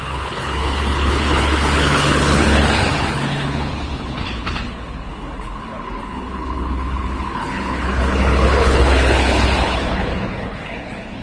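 Two cars driving past on the street, each one coming up and fading away: the first is loudest about two and a half seconds in, and the second, louder one near the end.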